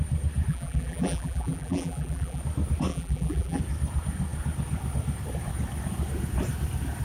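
Passenger coaches of an Indian express train rolling slowly past over a level crossing: a steady low rumble and clatter from the wheels, with a few sharp knocks as wheels pass over the rail joints.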